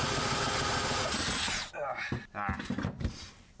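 Electric drill running steadily as a twist bit bores through the car's steel floor pan, cutting off about two seconds in. A few sharp knocks and a short mutter follow.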